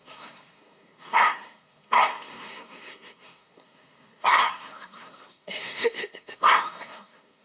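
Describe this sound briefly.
Two Yorkshire terriers sparring, barking in short, sharp yaps again and again, with quieter growling between the barks.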